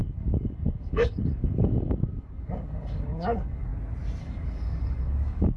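Dog barking a couple of short times, about two seconds apart, over a steady low rumble.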